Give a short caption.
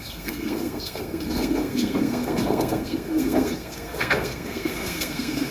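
Pomeranian pouter pigeons cooing.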